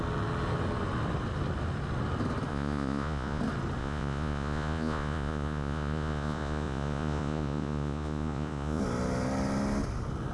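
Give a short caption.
Enduro motorcycle being ridden off-road, its engine revving up in pitch several times under acceleration over a constant loud low rumble.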